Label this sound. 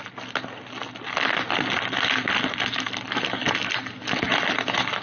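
plastic bag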